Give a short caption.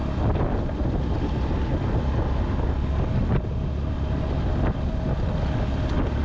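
Motorcycle engine running steadily while riding over a rough gravel track, with wind rushing over the microphone.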